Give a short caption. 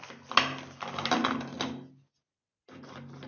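Hands handling a clear plastic clamshell tray of cookies and taking the cookies out: the plastic crackles and clicks, with knocks on the table, in stop-start bursts.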